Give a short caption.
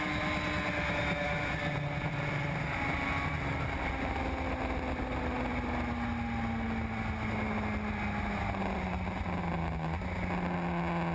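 Suzuki RG500 two-stroke square-four engine heard from on board the bike.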